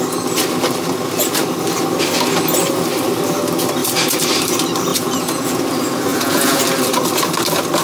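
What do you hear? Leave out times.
Wood fire burning with scattered sharp crackles and pops over a low steady hum.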